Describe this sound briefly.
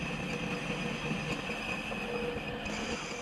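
Metal lathe turning a metal ring with a single-point tool: the steady sound of the machine running and the tool cutting.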